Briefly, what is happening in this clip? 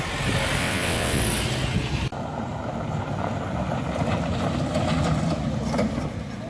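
Vehicle engine running hard under load.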